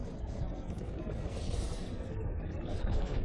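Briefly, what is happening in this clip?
Wind buffeting the microphone as a steady low rumble over the wash of sea waves.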